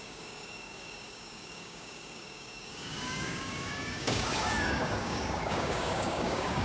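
Jet airliner engines running with a steady rushing whine, rising in pitch as they spool up about three seconds in. About four and a half seconds in, a sudden, much louder rushing noise of the crash and fire takes over.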